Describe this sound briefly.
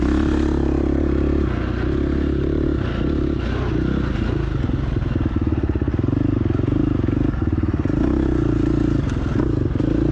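Off-road dirt bike engine running hard under a rider.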